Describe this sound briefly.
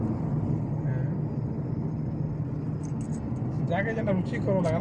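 Steady low road and engine noise of a car driving, heard from inside the cabin, with a voice speaking over it at times.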